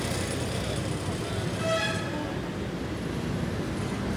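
Steady rumble of a vehicle driving along a city street, engine and tyre noise, with a short high tone about two seconds in.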